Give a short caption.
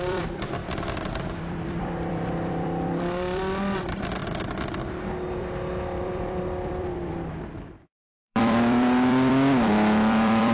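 BMW F80 M3's twin-turbo straight-six with a custom exhaust, heard in a road tunnel.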